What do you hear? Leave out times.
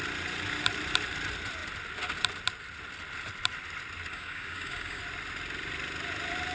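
Racing kart's engine heard from onboard, its revs rising and falling repeatedly, with frequent sharp clicks and rattles throughout.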